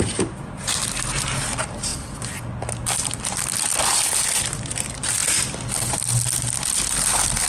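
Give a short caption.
Clear plastic bag crinkling and rustling as plastic model-kit sprues are handled inside it, in irregular bursts, with a few sharp knocks of the parts.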